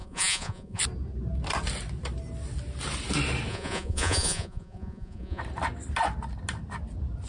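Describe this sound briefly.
Metal parts clicking and knocking as a motor bracket and crank arm are fitted by hand at a bicycle's bottom bracket.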